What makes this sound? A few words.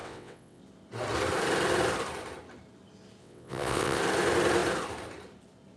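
serger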